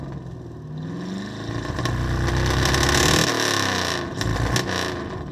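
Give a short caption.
Engine of a 1987 Chevy Scottsdale pickup starting up after sitting unused for a while.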